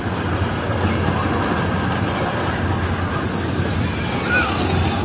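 Fairground kiddie car ride turning: a steady low machine hum under a wash of crowd chatter, with a faint voice about four seconds in.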